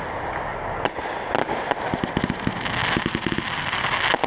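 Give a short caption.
Aerial fireworks shells bursting overhead.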